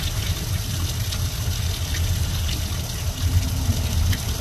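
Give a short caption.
Steady rain falling on grass and bare ground: a continuous hiss with a strong low rumble underneath.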